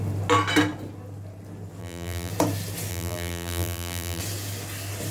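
Onion-and-spice masala sizzling in a steel kadai as a spoon stirs grated raw mango into it. The sizzle swells about one and a half seconds in, with a sharp knock of the spoon on the pan shortly after.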